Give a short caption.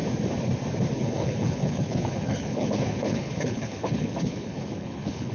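Passenger express train passing close by, a steady rumble with the wheels clattering over rail joints in many irregular clicks.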